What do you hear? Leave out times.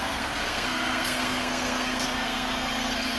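Mack MRU garbage truck with a Heil front-loader body running and maneuvering, with repeated short air-brake hisses.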